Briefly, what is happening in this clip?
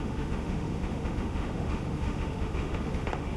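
Safari jeep engine idling as a steady low rumble.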